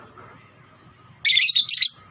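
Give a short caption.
Young Fischer's lovebird, about two and a half months old, singing in high chirps.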